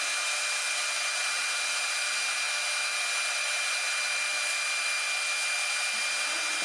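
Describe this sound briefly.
High-speed CNC router spindle running with a steady whine and hiss as a fine carving bit cuts detail into a wooden chair leg.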